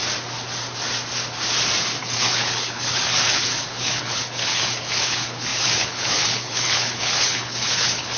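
Small paint roller rolled back and forth over wallboard, a rubbing hiss with each stroke, roughly two strokes a second; the strokes stop near the end, leaving a steady low hum.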